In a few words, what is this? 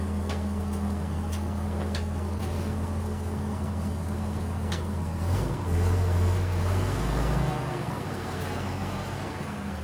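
forklift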